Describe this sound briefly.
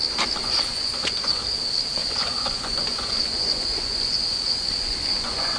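Crickets trilling steadily at one high pitch through the night air, with a few faint clicks of handling underneath.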